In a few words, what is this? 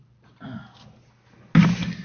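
thunk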